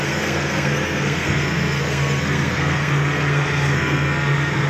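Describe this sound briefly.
Shantui SD16 crawler bulldozer's diesel engine running under load while it pushes wet soil, a steady low engine note.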